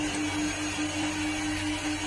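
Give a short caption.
CNC wood lathe running while it turns wooden cue stick blanks: a steady motor whine over a low hum and machine noise, swelling a little in loudness now and then.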